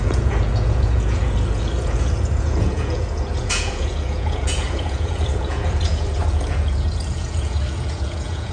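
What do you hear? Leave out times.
Milk running from a steel tank tap into a plastic bucket, with a steady low hum throughout and a few short knocks.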